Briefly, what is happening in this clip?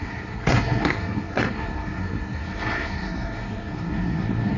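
Fireworks display.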